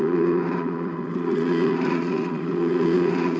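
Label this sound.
electric guitar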